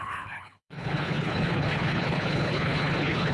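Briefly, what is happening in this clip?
Fried-snack production line machinery running: a steady, loud mechanical hum and rush with a thin constant high whine.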